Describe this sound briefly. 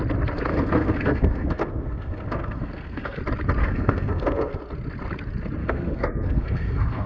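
Electric mountain bike ridden down a rough trail: wind buffeting the microphone and tyres rumbling over the ground, with frequent rattles and knocks from the bike.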